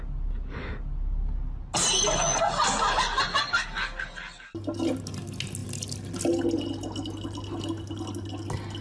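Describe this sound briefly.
Soft, evenly spaced puffs.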